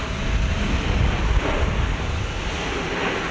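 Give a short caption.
Jet aircraft noise on an airport apron: a steady low rumble with a faint whine.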